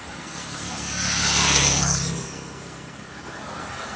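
A road vehicle passing close by: engine and tyre noise swell to a peak about two seconds in, then fade quickly, over steady background traffic.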